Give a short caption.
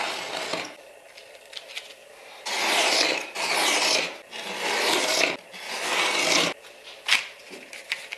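Burlap micarta knife handle being shaped by hand with an abrasive.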